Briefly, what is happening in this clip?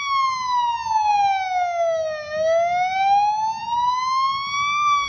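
Fire truck siren sounding a slow wail.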